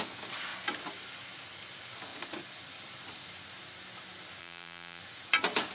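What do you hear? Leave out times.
Potato fries frying in hot oil in a frying pan: a steady sizzle that eases slightly over time. A few times a metal skimmer stirs them, clicking and scraping against the pan.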